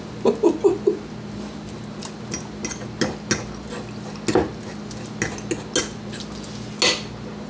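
Fork mashing banana on a plate: metal tines clicking and scraping against the plate in scattered sharp taps, the loudest about seven seconds in.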